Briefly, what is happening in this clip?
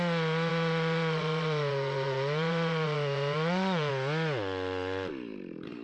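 Two-stroke chainsaw with a long 36-inch bar cutting into a stump, its engine revs wavering up and down under load.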